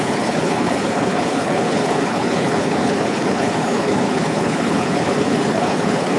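Steady, even, low-pitched background noise with no distinct events, like room or ventilation noise.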